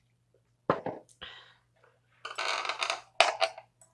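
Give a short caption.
Close-up eating sounds: chewing and crunching of food, broken by scattered sharp clicks of chopsticks and a shot glass handled on the table.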